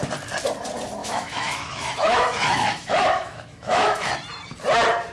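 A dog barking four times, about a second apart, starting about two seconds in.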